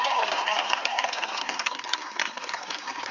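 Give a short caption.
A large crowd clapping and cheering.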